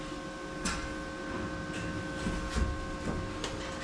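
Several light knocks and scrapes from wooden cage parts being handled and positioned, the loudest near the end, over a faint steady hum.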